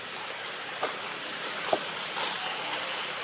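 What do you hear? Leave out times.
Insects trilling steadily, a high, rapidly pulsing tone, over a hiss of forest ambience, with a few faint short ticks.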